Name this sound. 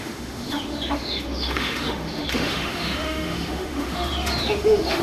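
birds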